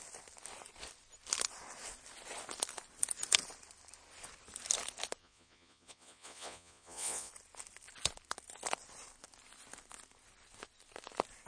plant crackle
Sounds of crackling plants
plant, crackle